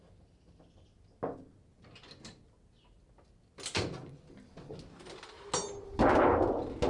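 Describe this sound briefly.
Aluminium trim coil being bent on a sheet-metal brake: a few sharp metal clunks from the brake's clamp and bending handle.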